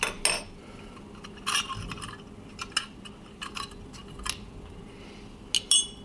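Broken pieces of a 5R4 rectifier tube's thick glass envelope clinking as they are handled and pulled away by hand: a scattered run of short, sharp glass clinks, the loudest pair near the end.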